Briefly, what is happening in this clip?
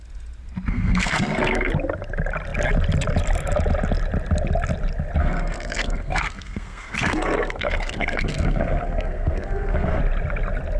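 Sea water gurgling and sloshing around a camera dipped under the surface.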